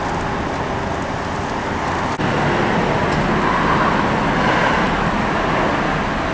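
Steady outdoor street noise with traffic, with a brief dip about a third of the way in.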